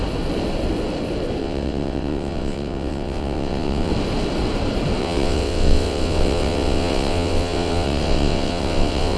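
Wind buffeting a camera microphone on a tandem paraglider in flight: a loud, steady, low rush of airflow that swells and eases a little.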